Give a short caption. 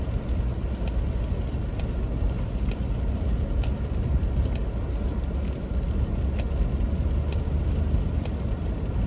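Steady rumble of a car driving on a slushy road, heard from inside the vehicle.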